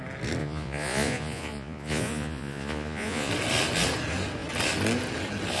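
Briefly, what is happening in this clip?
Several modified kaido-racer cars revving their engines loudly and repeatedly, the exhaust note rising and falling in pitch over and over.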